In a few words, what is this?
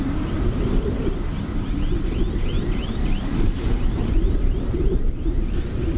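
heavy machinery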